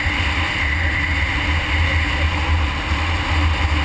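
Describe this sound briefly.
Steady wind noise on the microphone of a motorcycle cruising at highway speed, mixed with the drone of its engine and the tyres on the road.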